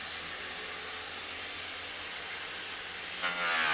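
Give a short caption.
Handheld electric polisher running against a semi-trailer's aluminium front panel, its motor whine rising and falling in pitch as it loads up and frees under pressure.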